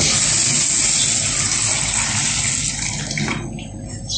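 Water pouring into a steel bowl of whole wheat grains to soak them: a steady gush that tapers off and stops about three and a half seconds in.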